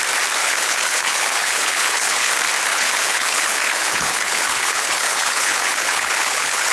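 Studio audience applauding, steady clapping from a large crowd.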